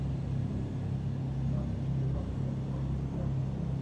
Binckhorst, Laak, The Netherlands - Pipe
Recording through a big pipe.
Plutostraat, Laak, The Netherlands, 21 May 2012